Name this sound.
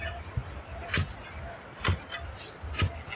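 digging bar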